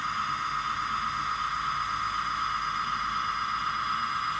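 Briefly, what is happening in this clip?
Small electric motor of a model railway locomotive running on the track.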